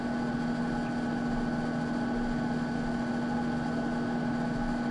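Small electric fan running with a steady, unchanging hum.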